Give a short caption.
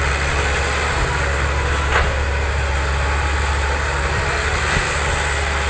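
Fiat-Hitachi 200.3 excavator's diesel engine running steadily as the machine digs and moves soil, with a few short knocks.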